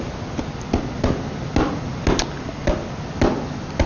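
About nine short, sharp clicks, unevenly spaced at roughly two a second, from hands handling a Bible held just below a lapel microphone.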